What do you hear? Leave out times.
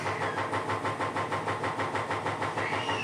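Samsung top-load washing machine running with a rapid, regular knocking as its tub shakes about. The owner thinks something seems to have come loose.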